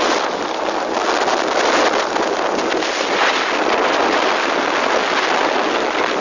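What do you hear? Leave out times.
Wind rushing over the microphone of a camera on a moving motorcycle: a loud, steady hiss of air.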